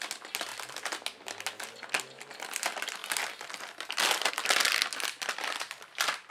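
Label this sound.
plastic bag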